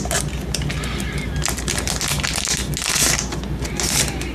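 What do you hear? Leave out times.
Foil wrapper of a Magic: The Gathering Lord of the Rings set booster pack being torn open and crinkled.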